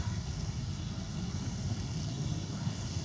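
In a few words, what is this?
rumble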